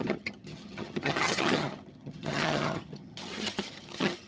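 Gear in a truck camper being handled and put back after it fell over in transit: a string of knocks and scrapes with rustling swishes between them, and a sharp knock near the end.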